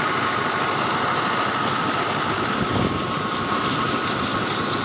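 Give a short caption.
Engine running steadily, driving a tube-well centrifugal water pump through a drive shaft, with a steady whine. Water gushes hard out of the discharge pipe into the channel.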